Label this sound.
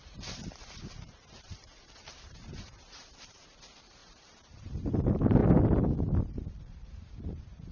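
footsteps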